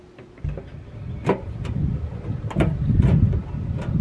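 Plastic access cover of an RV water heater compartment being fitted back on, with several sharp clicks and snaps as it is handled and latched, over a low rumble.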